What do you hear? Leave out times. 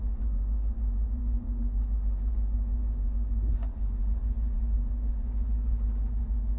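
1952 Ford F1 pickup's engine idling steadily.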